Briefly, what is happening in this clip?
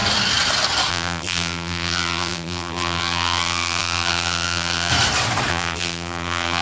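Electric motor and gears of a small toy RC off-road truck whining as it drives, the pitch rising and falling as it speeds up and slows.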